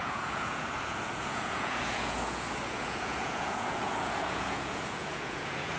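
Road traffic passing close by: a steady rush of car tyres and engines, with several cars swelling and fading as they drive past.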